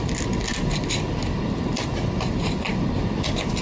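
Small scissors snipping the edges of a small blue cup-shaped craft piece: a handful of faint, sharp snips at irregular intervals.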